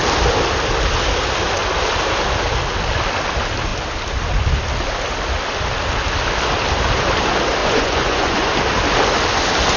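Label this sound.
ocean waves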